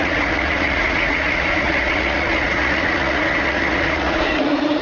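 Humvee's V8 diesel engine idling steadily with a low rumble and a constant hum. Near the end the hum changes to a different, lower tone.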